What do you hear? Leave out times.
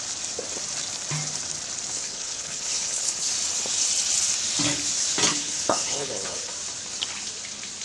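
Mutton curry sizzling in hot oil in an aluminium kadai.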